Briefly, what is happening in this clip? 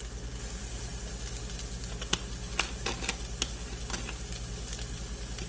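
Cauliflower and vegetables sauteing in a pan, a steady sizzle over a low hum, with a few light clicks as a spice jar is opened and handled.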